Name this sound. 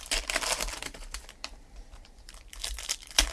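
foil wrapper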